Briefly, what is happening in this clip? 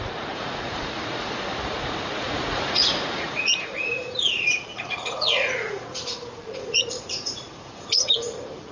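Fischer's lovebirds chirping.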